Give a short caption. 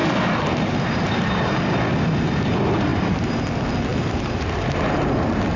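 Jet engines of a Boeing 737 at takeoff power as it rolls, lifts off and climbs away: a loud, steady roar, mixed with wind noise on the microphone.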